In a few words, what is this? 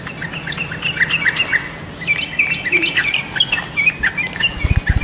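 bulbul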